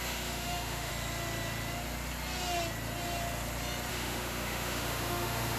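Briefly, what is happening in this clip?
Engine of a Scag V-Ride stand-on zero-turn mower running steadily as it pushes leaves, its pitch wavering slightly now and then.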